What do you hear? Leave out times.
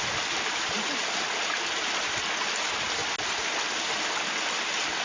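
Small waterfall splashing steadily over mossy rock into a shallow pool, a constant rush of falling water.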